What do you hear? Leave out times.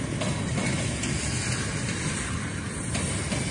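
Gondola cars of a freight train rolling past: a steady rumble of steel wheels on rail, with occasional clicks.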